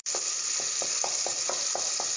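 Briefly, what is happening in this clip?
Tomato and onion masala sizzling and bubbling in hot oil in a non-stick pot, a steady frying hiss as the tomatoes cook down with a little added water.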